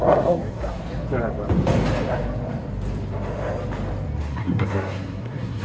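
Bowling alley ambience: indistinct chatter of several voices over a steady low rumble, broken by a few sharp clatters, the loudest about one and a half seconds in, typical of pins being struck on nearby lanes.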